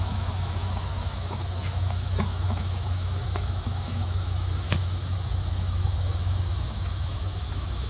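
Steady high-pitched insect chorus, with a few faint clicks about two, three and four and a half seconds in.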